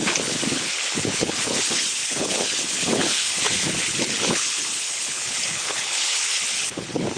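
Steam hissing and sizzling from a hot steel kadai of pointed-gourd curry on a wood fire just after a little water is poured in, with a ladle stirring through it. The hiss stops suddenly near the end.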